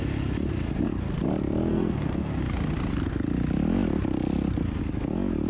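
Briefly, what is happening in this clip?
Yamaha YZ250FX dirt bike's single-cylinder four-stroke engine being ridden, its pitch rising and falling again and again with the throttle.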